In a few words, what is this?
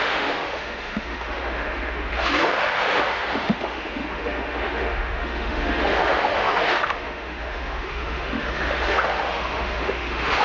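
boat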